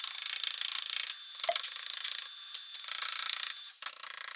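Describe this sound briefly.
Knife cutting into a thick raw pork loin on a plastic cutting board.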